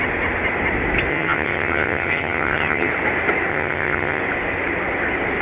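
Several faint, short, high chirps from eagles at the nest, scattered through the first half, over a steady hiss.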